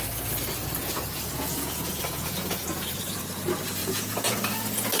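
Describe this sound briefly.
Kitchen tap running while the dishwasher's plastic drain filter is rinsed under it, with a few sharp knocks of the plastic parts against the sink.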